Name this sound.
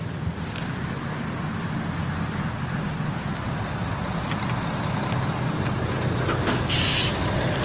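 bus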